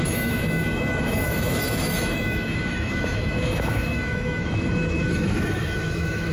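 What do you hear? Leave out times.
Union Pacific double-stack intermodal freight train passing a grade crossing: a steady rumble and clatter of wheels and container cars, with thin steady high-pitched tones held over it.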